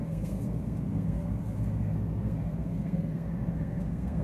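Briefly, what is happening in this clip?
Cabin running noise of a 500 Series Shinkansen car in motion: a steady low rumble of the train on the track.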